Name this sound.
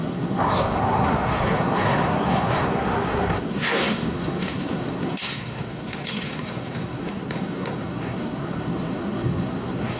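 masking tape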